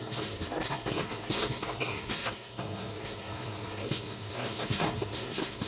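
Automatic LED tube-light assembly machine running, its pneumatic grippers and cylinders clacking and letting out short hisses of air at an irregular rhythm, several a second, over a steady machine hum.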